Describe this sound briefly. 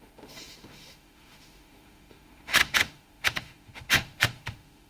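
Olivetti Lettera 32 portable typewriter clacking.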